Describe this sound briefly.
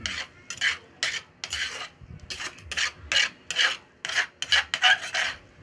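Metal spatula scraping and stirring corned beef and egg in a frying pan.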